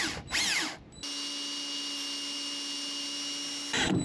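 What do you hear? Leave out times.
Power drill drilling holes, running in repeated bursts that speed up and slow down.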